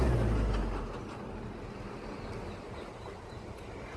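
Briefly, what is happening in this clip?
Motor vehicles passing on a nearby road.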